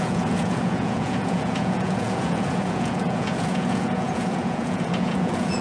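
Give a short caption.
Scania K280 city bus heard from the driver's position: the diesel engine running with a steady hum under road noise, and scattered light rattles.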